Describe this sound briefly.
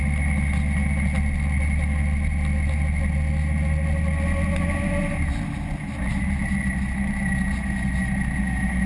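Motorcycle engine running steadily while riding, heard from the bike itself.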